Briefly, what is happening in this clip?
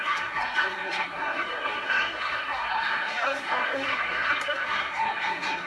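Change ringing on a 20 cwt ring of eight church bells, heard from the ringing chamber below: a continuous, evenly paced stream of bell strokes from the bells swung full circle.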